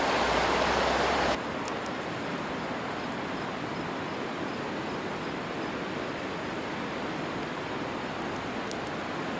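Steady rush of flowing river water, louder for the first second and a half and then quieter and even, with a few faint clicks.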